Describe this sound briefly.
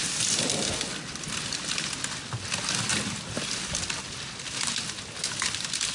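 Dry vegetation crackling and rustling, with irregular sharp snaps scattered through.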